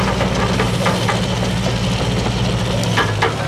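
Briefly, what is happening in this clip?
Diesel engine of a CAT 312B tracked excavator running steadily.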